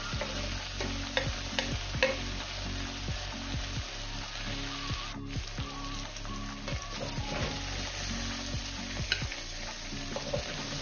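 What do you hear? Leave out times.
Food sizzling in a hot pan while a utensil stirs it, clicking and scraping against the pan again and again.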